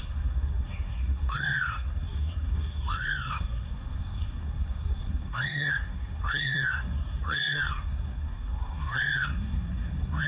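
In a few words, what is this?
kitten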